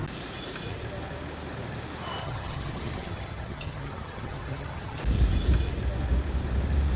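Road traffic ambience, with cars and motorbikes running along a street. About five seconds in, a louder low rumble sets in.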